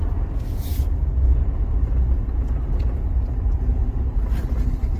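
Low, steady rumble of a vehicle driving slowly up a gravel drive, heard from inside the cab, with a couple of faint clicks.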